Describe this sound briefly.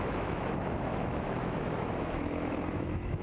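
Single-cylinder dirt bike engine running steadily at road cruising speed, heard from a helmet camera and heavily mixed with wind buffeting on the microphone.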